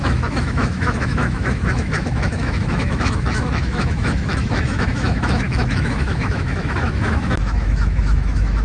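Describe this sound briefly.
A large flock of domestic ducks quacking continuously, many calls overlapping into a steady chorus.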